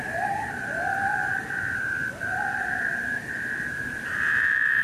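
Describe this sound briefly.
Taipei tree frogs calling: a steady high-pitched call that never stops.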